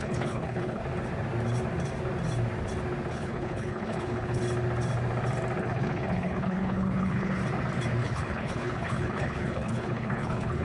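Small tumbler cup-turner motor running with a faint low hum as it spins a glitter tumbler, with light, fairly regular ticks a few times a second.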